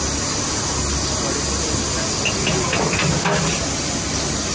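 Steady hiss with a few light clicks, then one sharp knock about three and a half seconds in.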